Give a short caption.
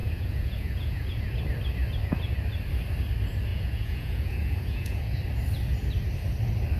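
Outdoor ambience: a steady low rumble.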